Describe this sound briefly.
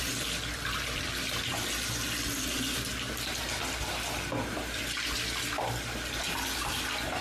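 Bathroom sink faucet running in a steady stream, with splashing as hands, a toothbrush and a small plastic container are rinsed under it and a few brief knocks along the way.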